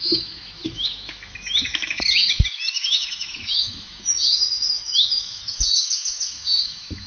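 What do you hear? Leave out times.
Small birds chirping over and over in high, quick calls and fast rattling trills, with a few brief moments where the sound cuts out.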